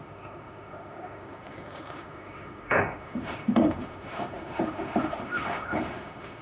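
Wet wheat-flour and coconut dough being mixed and squeezed by hand in a stainless steel bowl: soft, quiet handling noise with small scrapes and clicks, and two sharp knocks of the steel bowl, the first about two and a half seconds in and the loudest, another about a second later.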